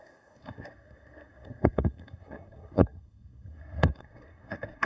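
Handling noise: a low rumble with about six sharp knocks and bumps as the phone and hard plastic toys are moved about.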